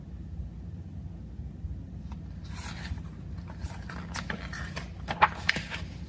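Pages of a hardcover picture book being handled and turned: paper rustling with a few sharp flicks and taps, starting about two and a half seconds in. A low steady hum underneath.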